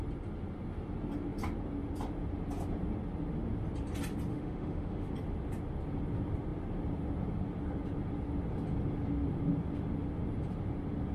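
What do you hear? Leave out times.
Diesel multiple unit running steadily along the track, a constant engine drone with wheel and rail noise heard from the cab.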